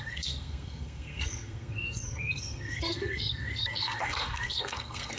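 Songbirds chirping: many short, high, falling chirps and brief whistled notes in quick succession, over a low steady rumble.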